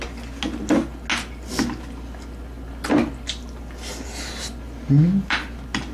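A spoon clinking against a rice bowl and the stew pan as food is scooped, a few sharp clinks with the loudest about two and a half seconds in. Eating noises and a brief rising hum of the voice come between them.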